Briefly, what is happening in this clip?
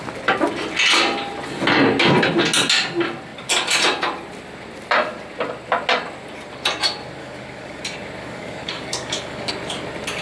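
Metal clanking and ratcheting clicks of chains and a ratchet load binder being worked.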